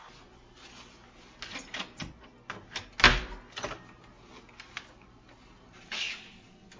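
A few sharp knocks and clicks, the loudest a thump about three seconds in, then a short swish a little after six seconds.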